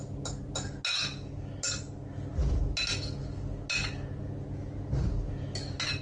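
Metal spoon clinking and scraping against a glass bowl as thick béchamel sauce is spooned out, in irregular sharp clinks, with a steady low hum underneath.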